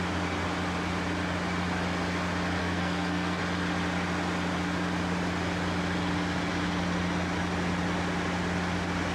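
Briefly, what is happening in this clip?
Steady low diesel drone of a slow-moving passenger train, an unchanging hum with a rushing noise over it.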